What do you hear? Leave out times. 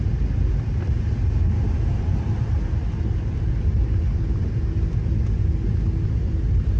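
A car driving on a wet road, heard from inside the cabin: a steady, mostly low-pitched noise from the engine and the tyres.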